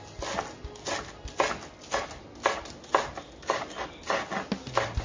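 Kitchen knife slicing spring onions on a cutting board, the blade knocking against the board in a steady run of cuts about twice a second.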